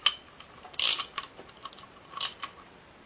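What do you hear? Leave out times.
Several separate metallic clicks and clacks from a socket ratchet and socket being worked onto the forcing screw of a gear puller.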